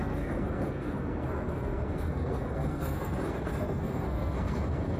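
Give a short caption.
Vintage R1-9 subway train running through the station: a steady, loud noise of steel wheels on the track with faint clicks over the rail joints.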